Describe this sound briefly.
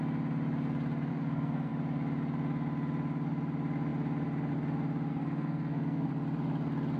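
Car engine and road noise heard from inside the cabin.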